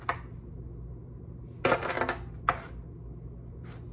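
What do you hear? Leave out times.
Disposable aluminium foil pan crinkling and clicking in a few short clusters as a hand and knife work garlic into slits in a raw corned beef brisket, over a low steady hum.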